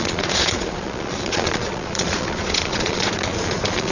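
Plastic packet of disposable period panties crinkling as it is handled and turned over in the hands, with irregular crackles.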